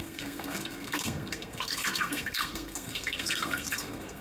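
Water splashing and dripping from a kitchen tap as raw beef tripe is rinsed and handled in a pot, with a few louder splashes.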